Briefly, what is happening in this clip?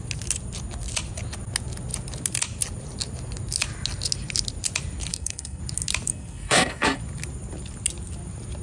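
Kitchen scissors snipping through a langoustine's shell: irregular sharp snips and cracks.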